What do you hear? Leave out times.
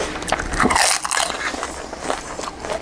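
Crisp panipuri (golgappa) shells crunching as they are cracked open and bitten, with chewing in between, close to the microphone. There are many sharp crackles.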